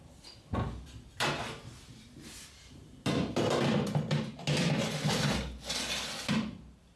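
An oven door being opened with a couple of knocks, then a metal baking tray clattering and scraping for about three seconds as it is slid in on the oven's rack.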